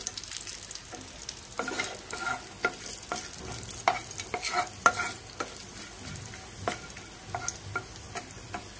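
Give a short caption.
Cashew nuts frying in ghee in a nonstick pan, a steady sizzle, while a wooden spatula stirs them with irregular scrapes and taps against the pan.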